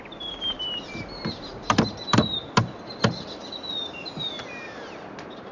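Forest birds singing, with short whistled notes that mostly fall in pitch, over a quiet bush background. A few sharp knocks land about one and a half to three seconds in.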